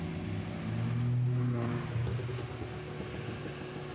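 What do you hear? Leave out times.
Alexander Dennis Enviro200 bus heard from inside: its Euro 5 diesel engine, driven through an Allison automatic gearbox, rises and falls in pitch as the bus accelerates and shifts.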